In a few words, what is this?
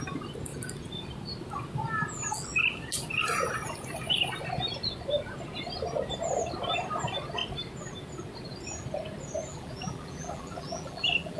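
bird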